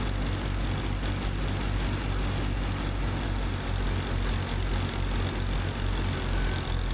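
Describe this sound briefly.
Miniature DIY wheat thresher running steadily while threshing wheat, its drum driven through a driveshaft by the mini tractor's small motor: an even mechanical hum with a fast low pulsing.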